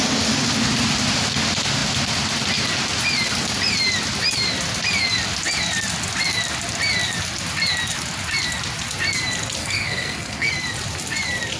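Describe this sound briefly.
Steady hiss of wet snow falling, with scattered light ticks.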